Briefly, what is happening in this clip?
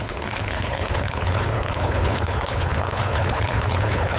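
Airbus A320-family airliner's jet engines running as it rolls out on a wet runway.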